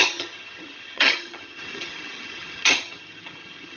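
Sewing machine's switch being flipped: three sharp clicks, each followed by a short ringing tail.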